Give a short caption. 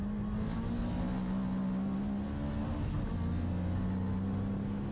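Opel Kadett GT/E Group 4 race car's four-cylinder engine heard from inside the stripped cabin at racing pace. The revs repeatedly climb and fall through the gears and corners.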